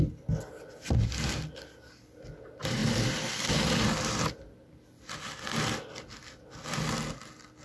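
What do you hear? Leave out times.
Fingers handling a Birkenstock Madrid Big Buckle sandal, rubbing and scraping along the strap and cork-soled footbed in irregular rustling bursts with short pauses.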